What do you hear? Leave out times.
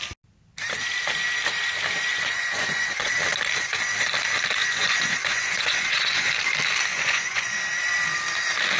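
LEGO Mindstorms Robot Inventor 'Brick Eater' robot running: a steady motor whine, with many quick clicks and rattles as its rubber-finned scoop spins and flicks plastic LEGO beams into its tray.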